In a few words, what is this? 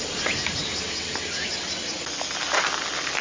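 insects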